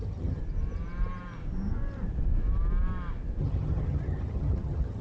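Cattle lowing faintly, two calls of under a second each, about a second and a half apart, over a steady low rumble.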